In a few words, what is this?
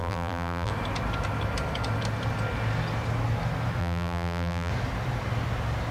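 jet engine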